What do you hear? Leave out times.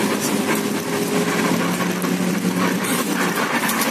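Intercity bus engine and road noise heard from inside the passenger cabin.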